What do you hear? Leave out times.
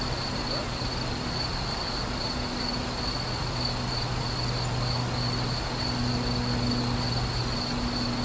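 Shallow river flowing over stony riffles, a steady hiss of running water, with crickets chirring constantly above it in a fast pulsing trill. A low hum fades in and out in the background.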